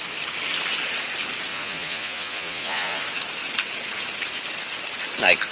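Steady thunderstorm rain falling, an even hiss.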